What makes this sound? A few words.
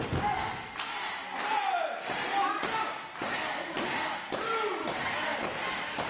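ring apron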